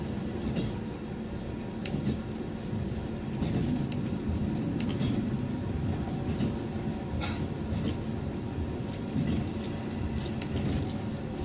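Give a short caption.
Diesel express train running at speed, heard from inside the driver's cab: a steady rumble of engine and wheels on rail, with scattered clicks and knocks.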